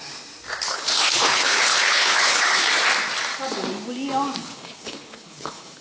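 A small audience clapping for about two and a half seconds after a poem reading, beginning about a second in and fading out, followed by a brief spoken remark.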